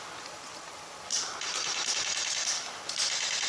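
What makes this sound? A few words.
airsoft gun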